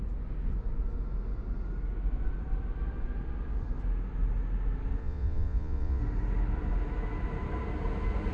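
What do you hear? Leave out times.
Diesel freight train passing through.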